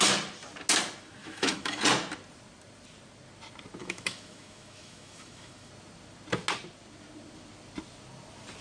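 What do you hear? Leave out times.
Irregular plastic clicks, knocks and snaps as the DR-1030 drum unit and toner cartridge are handled in a Brother DCP-1510E laser printer and the printer's cover is shut.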